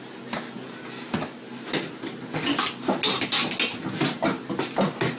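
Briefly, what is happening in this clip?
A cat forcing its body through a small pet door.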